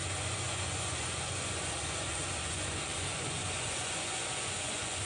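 Steady low hum with a constant hiss over it, unchanging throughout.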